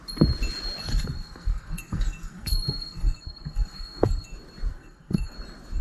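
A small metal bear bell, carried by a walking hiker, ringing faintly: three high, held rings a couple of seconds apart, with soft knocks of footfalls between.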